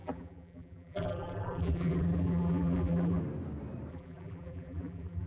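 Street traffic comes in suddenly about a second in: a vehicle engine running loud as a bus and car pass, easing after a couple of seconds to a steady traffic hum. Before it, only a few faint clicks.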